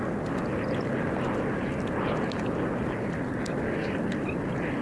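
Steady low rumble of wind buffeting the microphone, with a few faint ticks.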